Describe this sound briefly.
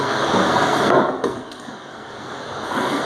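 Long-handled flooring pry bar (Burke bar) levering stapled particle-board underlayment off the subfloor.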